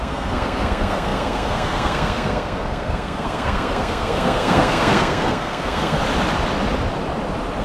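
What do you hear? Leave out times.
Small waves breaking and washing up a sandy beach.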